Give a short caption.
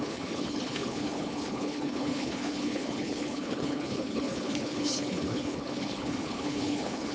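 Steady mechanical hum and whir of running equipment in a small room, with a held tone that fades in and out and a few faint ticks.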